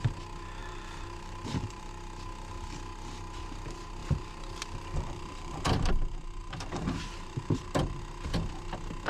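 Clicks and clunks of a VW Kombi's sliding door latch being worked and the door opened, loudest about five and a half seconds in and again near the end, over a faint steady tone.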